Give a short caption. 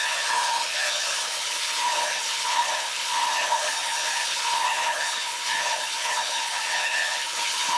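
A power tool motor running steadily, its whine wavering slightly in pitch.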